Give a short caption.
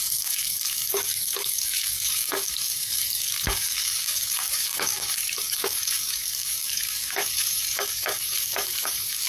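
Hot oil sizzling in a frying pan where ginger strips are frying with pieces of vegetarian mock mackerel, with scattered sharp clicks and pops while the pan is stirred.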